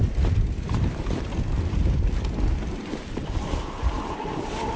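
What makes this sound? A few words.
wind noise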